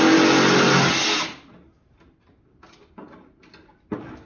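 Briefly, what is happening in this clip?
Cordless Ryobi one-handed reciprocating saw cutting through a plastic five-gallon bucket, in about ten short runs that start and stop.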